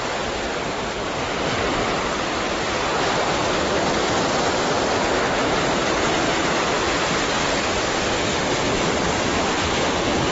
永鎮海濱公園, Yilan County - sound of the waves
In the beach, Sound of the waves
Zoom H6 MS+ Rode NT4